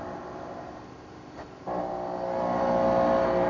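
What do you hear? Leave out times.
CNC milling machine cutting a part held in a vise.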